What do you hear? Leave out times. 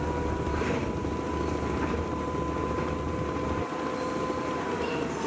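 Steady rumble of the Bangladeshi river passenger launch Karnaphuli-13's engines as it manoeuvres.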